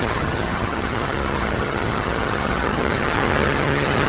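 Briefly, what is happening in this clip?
JR West DD51 diesel-hydraulic locomotive, with its twin V12 diesel engines, running as it approaches with a train.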